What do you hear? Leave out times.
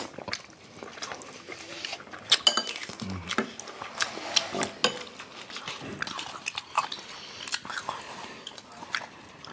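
Close-miked eating sounds: chewing and mouth smacks from people eating, with spoons and chopsticks clicking against plates and bowls, and a few louder, longer mouthfuls.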